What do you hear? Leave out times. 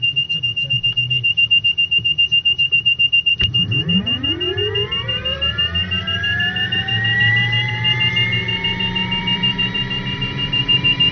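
Helicopter turbine engine starting.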